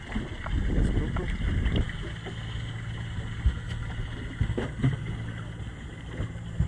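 Small boat's outboard motor idling with a steady low hum, and a few sharp knocks on the hull. There is a rumble of wind on the microphone about half a second in.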